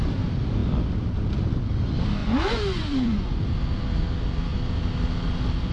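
Yamaha R1 sport bike's inline-four engine running under the rider, with steady wind and road rush. About halfway through, the engine revs up sharply and falls back.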